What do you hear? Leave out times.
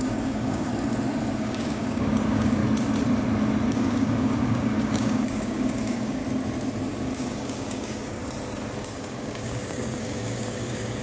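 Electric welding arc crackling steadily, with a continuous hum underneath and frequent sharp spatter pops.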